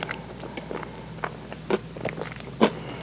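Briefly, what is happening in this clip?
Close-miked wet chewing and mouth clicks from eating very soft French toast with whipped cream.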